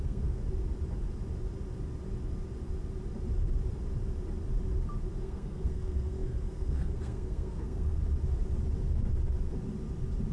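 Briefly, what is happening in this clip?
Running noise heard from inside a Seibu 001-series Laview limited-express train at speed: a steady low rumble of wheels on rail, with a faint steady hum over it.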